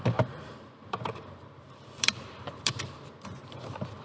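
Flat-blade screwdriver prying at the plastic locking tab of the instrument-cluster wiring-harness connector, making irregular sharp plastic clicks and taps, the loudest a little past two seconds in, as the latch is worked loose.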